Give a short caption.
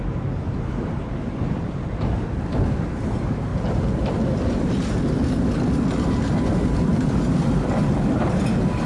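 KTM-5 (71-605) tram passing close and pulling away on worn street track, its steel wheels rumbling and clattering over the rails.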